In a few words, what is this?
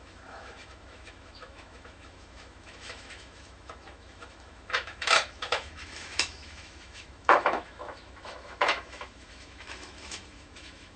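hand tools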